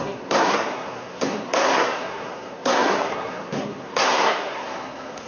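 A hammer striking a wooden paint stick held against a car's steel deck filler panel: five sharp blows at uneven intervals, each ringing out briefly. The blows tap down a panel edge that sits a little high.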